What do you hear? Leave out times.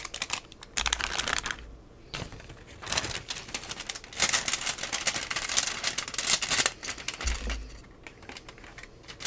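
Crinkly packaging being unwrapped by hand: dense crackling and rustling with many small clicks, in repeated bursts with short pauses.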